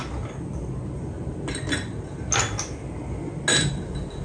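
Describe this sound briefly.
A metal spoon clinking against small ceramic bowls and a drinking glass as ice and boba pearls are spooned into a glass of milk tea: a handful of separate, sharp clinks.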